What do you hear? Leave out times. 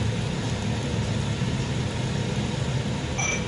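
Steady low rumble of a gas stove burner flame running on high under an upturned pan.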